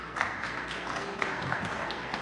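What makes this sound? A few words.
applause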